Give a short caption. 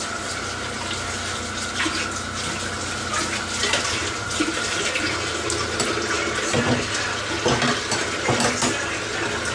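Tomato and seafood sauce simmering hard in a pan on a high induction ring: a steady bubbling hiss.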